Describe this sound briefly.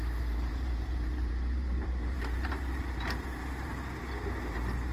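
Diesel engines of a wheeled hydraulic excavator and a farm tractor running steadily while the excavator digs soil and loads the trolley. There are a few short knocks.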